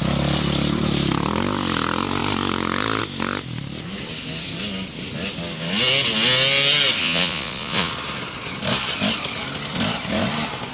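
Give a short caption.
Enduro motorcycle engines.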